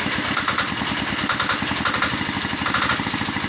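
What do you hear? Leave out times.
Small single-cylinder diesel engine running steadily.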